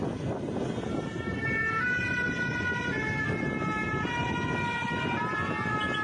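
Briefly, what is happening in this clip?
Fire engine siren.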